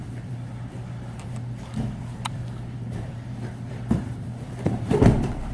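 Jiu-jitsu grapplers' feet and bodies thudding and scuffing on a training mat. There are dull thumps about two and four seconds in, then a louder run of thumps near the end as one is taken down to the mat. A steady low hum runs underneath.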